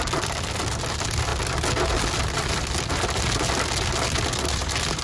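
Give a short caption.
Hailstones and rain pelting the car's windscreen and roof, heard from inside the cabin as a dense patter of sharp ticks over the low rumble of the car driving on a wet motorway.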